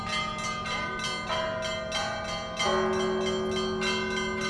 Sofia Center, Sofia, Bulgaria - Bells, Alexander Nevsky Cathedral
25 June 2016